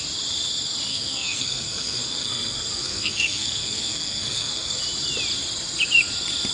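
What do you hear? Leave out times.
Steady chorus of insects singing in several high-pitched bands.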